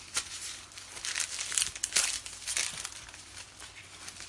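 Clear plastic packaging crinkling and crackling in irregular bursts as a rolled diamond-painting canvas in its plastic sleeve is handled and unrolled.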